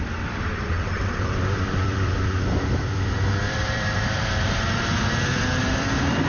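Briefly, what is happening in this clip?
Rotax two-stroke kart engine at racing speed, its pitch climbing steadily on the straights and dropping back as the driver lifts for corners.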